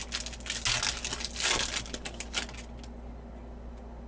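Foil wrapper of a basketball trading card pack being torn open and crinkled by hand, a run of crackling rips for about three seconds, the loudest near the middle, then it stops.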